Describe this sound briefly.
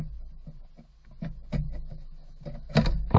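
A plastic engine undercover (splash shield) being worked loose and pulled down from under the car.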